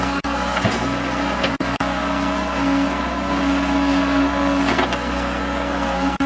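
Hydraulic excavator's diesel engine running steadily while the bucket digs soil, with a few slight changes in pitch. The sound is broken by several very brief dropouts.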